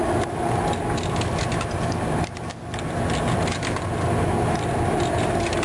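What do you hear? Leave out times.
Steady rumbling background noise with a constant low hum, and scattered light clicks as a payphone's handset and keys are handled.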